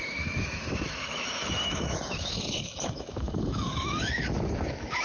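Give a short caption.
Arrma Kraton 6S RC monster truck's brushless electric motor whining in repeated rising and falling sweeps as it speeds up and slows down, in several hard surges.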